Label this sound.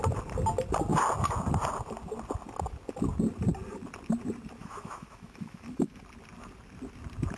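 water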